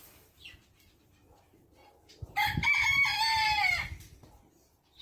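A rooster crowing once, a single call of about a second and a half whose pitch drops at the end. Faint short chirps come just before and after it.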